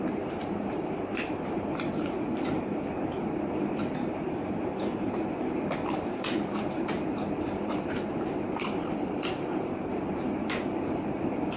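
Mouth sounds of someone eating fried chicken by hand: chewing with scattered sharp, wet clicks and lip smacks, over a steady low background noise.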